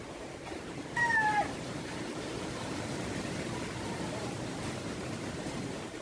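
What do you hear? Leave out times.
Steady rush of strong typhoon wind.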